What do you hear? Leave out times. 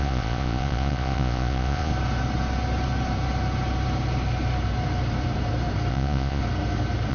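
CFMoto ATV engine running steadily at an even cruising speed, with a strong low drone.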